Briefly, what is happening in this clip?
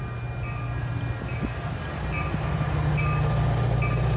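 Commuter train led by an EMD F40PH diesel locomotive approaching and passing close by. The diesel's low drone grows louder.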